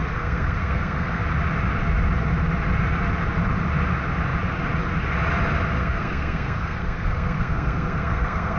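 Steady wind rushing and buffeting over the camera's microphone as a paraglider flies, a low rumble with an even hiss above it.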